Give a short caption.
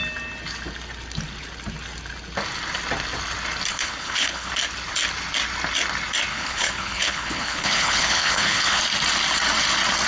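Butter sizzling faintly in a frying pan.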